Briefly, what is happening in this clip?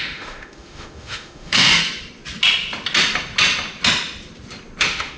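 Metal hand tools and loose parts clinking and clacking: about a dozen sharp, irregular knocks.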